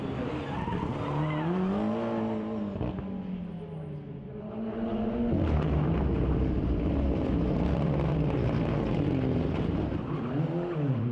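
Ford Escort RS Cosworth rally car's turbocharged four-cylinder engine driven hard, its revs falling and rising again several times as it brakes, shifts and accelerates, loudest in the middle. Tyre squeal comes and goes.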